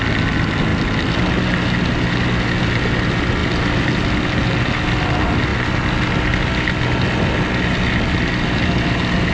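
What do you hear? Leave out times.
Ducati V4 motorcycle engine running steadily, its pitch drifting slightly up and down, under a steady rushing noise.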